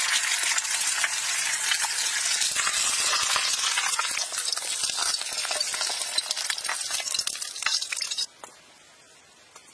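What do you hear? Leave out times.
Duck eggs frying in oil in a black skillet over a wood fire.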